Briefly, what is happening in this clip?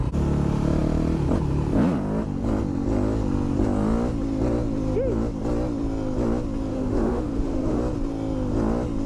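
Yamaha YZ250F four-stroke single-cylinder dirt-bike engine, heard close up from the rider's position.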